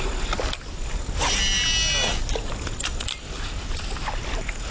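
Open-air outdoor ambience with a steady low rumble, a couple of sharp clicks, and a brief high warbling sound about one and a half seconds in.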